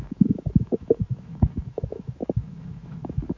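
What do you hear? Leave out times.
Bowel sounds from a bloated, overfull belly, heard close up.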